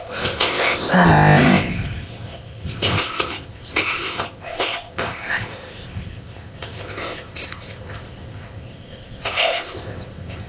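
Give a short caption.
Spoons and forks clinking and scraping against metal plates as two people eat noodles, in irregular sharp clicks.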